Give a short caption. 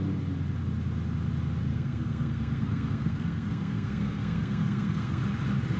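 A 2005-10 Mustang GT's 4.6-litre three-valve V8 starting for the first time after a Ford Performance intake manifold and twin 62 mm throttle body swap.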